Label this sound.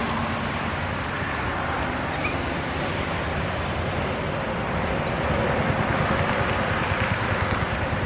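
traffic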